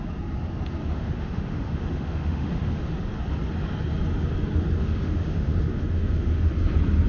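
Steady low city rumble of distant traffic on a quiet street, growing a little louder toward the end.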